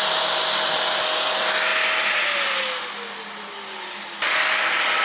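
Angle grinder running against welded steel, cleaning up the welds on the hinges. Its whine falls in pitch as the grinder winds down, from about halfway through. The loud grinding noise comes back suddenly about a second before the end.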